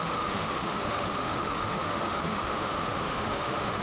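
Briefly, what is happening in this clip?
Heavy rain pouring down steadily on a rooftop garden of potted plants and tiles, an even, unbroken hiss.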